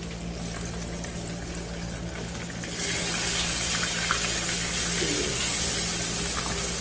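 Flour-coated chicken pieces frying in hot oil in a pan, a steady sizzle that grows louder and brighter about three seconds in as more pieces go into the oil. A steady low hum runs underneath.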